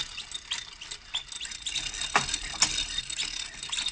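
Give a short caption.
Clockwork movement of a 19th-century French singing bird automaton running: its gears and cams make faint, irregular clicks and ticks.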